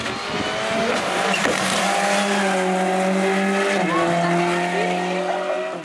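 Rally car engine running hard as the car passes at close range, a steady note that drops in pitch about four seconds in as it goes by, then fades.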